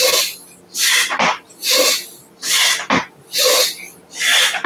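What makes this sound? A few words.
clothing swish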